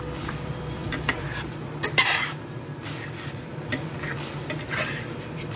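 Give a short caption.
A metal slotted turner stirring chicken in thick curry sauce in a stainless steel pot, scraping and clinking against the pot.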